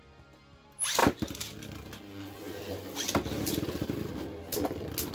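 Two Beyblade Burst tops launched into a plastic stadium about a second in, hitting the floor with a sharp clatter. They then spin with a steady scraping rattle, broken by several sharp clacks as they collide; one runs on a metal-tipped Charge Metal driver.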